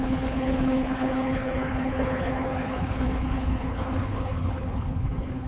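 Tour coach horn sounding one long, steady note over a low rumble.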